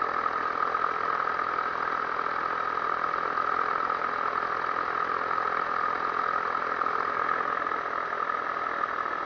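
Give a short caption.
Paramotor engine and propeller running steadily in flight.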